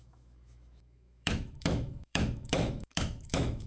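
Quick hammer blows, about seven in a steady rhythm of roughly two and a half a second, starting about one and a half seconds in: setting double-cap rivets in leather strapping.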